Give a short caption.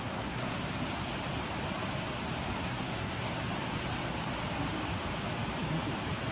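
Steady rush of water from a small waterfall and a mountain stream cascading over rocks.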